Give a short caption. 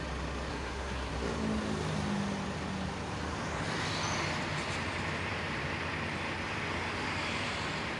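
Steady low rumble of road traffic.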